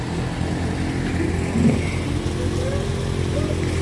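A vehicle engine idling steadily, a low even hum, with faint voices in the background.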